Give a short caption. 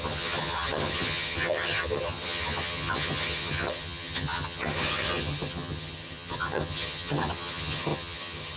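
Cubed potatoes sizzling as they fry in oil and onion-tomato masala, with a metal spoon scraping and knocking against the pan as they are stirred.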